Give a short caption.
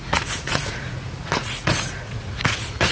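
Gloved punches smacking against boxing gloves: about fifteen sharp slaps in quick, irregular bunches of two and three.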